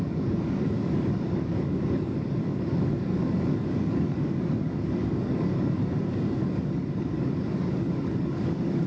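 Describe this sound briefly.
Steady cabin noise inside a Boeing 767-300 airliner in flight: a constant low rumble of the jet engines and rushing air, with a faint steady whine over it.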